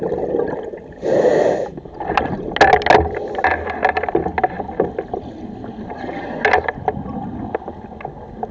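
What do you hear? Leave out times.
Underwater camera sound of a spearfisher moving.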